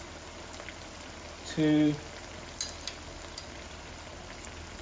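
Onions frying in oil and ghee in a wok, a steady gentle sizzle as chopped ginger is spooned in. About two seconds in comes a short hummed voice sound, and a moment later a couple of sharp clicks.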